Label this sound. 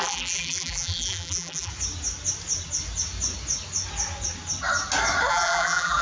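rooster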